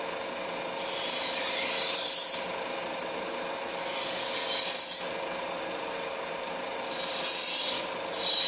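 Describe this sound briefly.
Steel knife blade ground against a water-fed rotating grinding wheel: a rasping hiss with each pass, over the steady hum of the machine.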